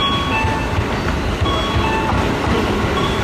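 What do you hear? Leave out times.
Six-car Tobu Skytree Line electric commuter train running into the platform. Its wheels click over the rail joints.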